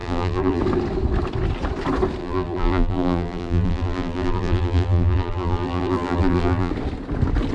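Mountain bike descending fast on a dry dirt trail: wind rushing over the chest-mounted camera's microphone, tyres rolling on dirt, and the bike rattling with frequent knocks over bumps. A steady mid-pitched whirr runs underneath for most of it.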